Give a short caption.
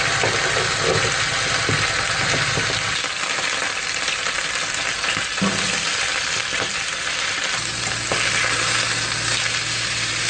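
Beef steak sizzling in hot oil in a frying pan.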